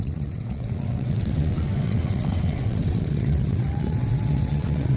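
A line of touring motorcycles riding slowly past, their engines running together in a steady low drone.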